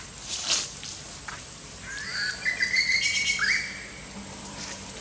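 A run of high chirping calls near the middle, with quick rising glides and a held, wavering note, lasting about a second and a half.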